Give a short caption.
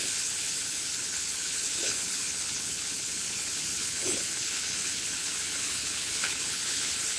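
Steady sizzling hiss from tomato, onion and ginger frying in a wok as pieces of raw fish are laid in, with a few light knocks.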